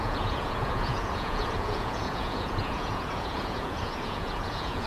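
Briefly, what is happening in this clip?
Wagons of a potash freight train rolling past, their wheels clattering and rumbling on the track, the sound fading slowly as the train draws away.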